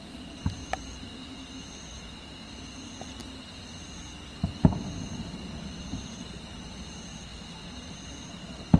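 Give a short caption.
Distant aerial fireworks shells bursting.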